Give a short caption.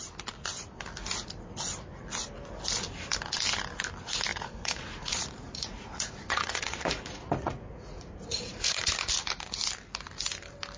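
Aerosol spray paint cans sprayed in many short hissing bursts of varying length, with a few sharp clicks in between.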